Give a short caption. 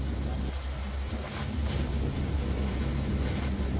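Ferry engine running with a steady low drone, heard from the open rear deck, with wind gusting across the microphone a few times.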